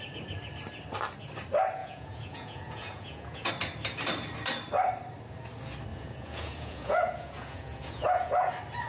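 A guard dog barking: a few single barks spaced a few seconds apart, two in quick succession near the end, with a few light metallic clicks from a chain-link gate being opened.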